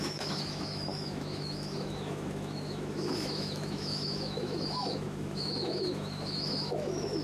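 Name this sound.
pigeon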